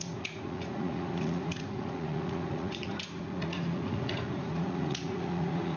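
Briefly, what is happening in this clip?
Scattered sharp clicks and cracks of cooked crab shell being broken apart by hand and a knife tapping on a plate, over a steady background hum.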